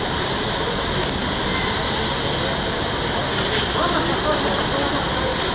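Steady hum of a bus terminal, with an arriving double-decker coach's engine running at low speed and faint voices in the background.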